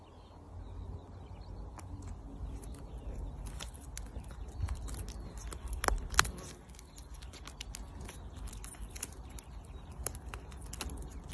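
A falcon tearing at a carcass held on a falconer's glove: scattered soft clicks and crunches, with one sharper snap about halfway through, over a low rumble.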